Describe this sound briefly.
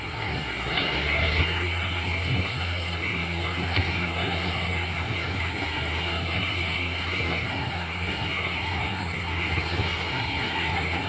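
Diesel engines of a working excavator and bulldozer running steadily, a low drone with a few faint metallic clanks.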